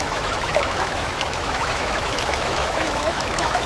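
Fast-flowing river, its current running steadily over stones close by.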